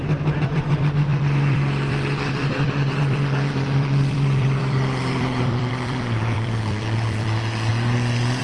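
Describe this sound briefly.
Minneapolis-Moline pulling tractor's diesel engine at full throttle, dragging a weight-transfer sled down the track.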